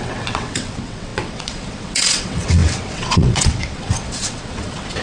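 Scattered light clicks and knocks of a screwdriver and the metal case of a partly dismantled avionics display unit being handled, with two dull thumps about halfway through.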